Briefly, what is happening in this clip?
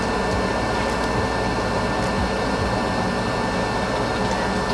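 Steady whir of a bench fume-extractor fan.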